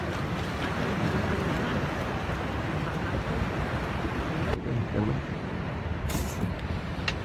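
Steady wash of breaking surf and wind, which cuts off abruptly about four and a half seconds in. It gives way to a quieter stretch with a short scraping rush and then two sharp knocks as a styrofoam fish cooler is handled.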